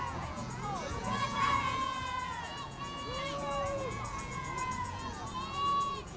Cologne, Siebachstr., Deutschland - Veedels-Zoch Nippes / carnival parade
Carnivals parade in Cologne-Nippes with the carnival associations and the schools of the quarter: a parade of floats and marching bands, people lining the streets shouting for "kammelle" (sweets) and "strüssjer" (flowers), that are thrown from the floats.
Cologne, Germany, 4 March 2014, 15:20